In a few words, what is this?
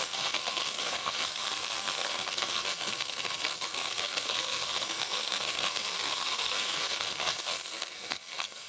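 firework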